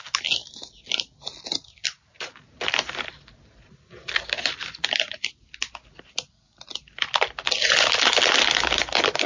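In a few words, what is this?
snack food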